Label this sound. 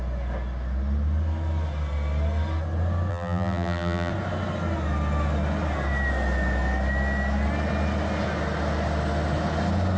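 wheel loader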